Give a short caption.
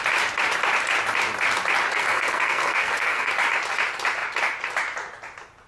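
Concert audience applauding.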